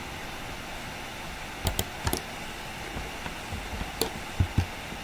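Scattered computer mouse and keyboard clicks over faint room noise: a few quick clicks about two seconds in and more around four seconds in.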